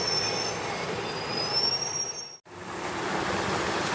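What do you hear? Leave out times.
Aston Martin sports cars pulling away.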